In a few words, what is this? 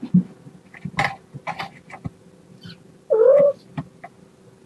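cat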